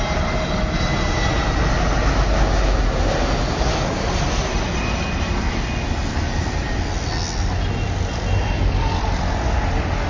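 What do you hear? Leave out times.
Twin-engine jet airliner on landing approach passing overhead.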